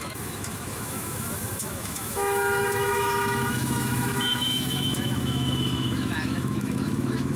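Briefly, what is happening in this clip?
Vegetables sizzling in a wok over a gas burner as they are stir-fried, with occasional clanks of the ladle on the pan.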